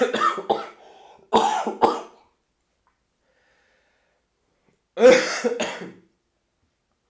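A man coughing in three bouts, the first a quick run of coughs, the last about four and a half seconds in. The cough is brought on by a very spicy soup that is burning his throat.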